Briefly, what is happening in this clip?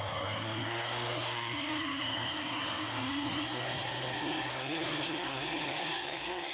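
Super stock 4x4 pulling truck's engine running flat out while dragging a weight-transfer sled. Its pitch climbs through the pull.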